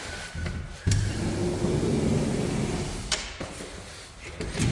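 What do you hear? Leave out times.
A sliding glass door rolling along its track. Two long slides.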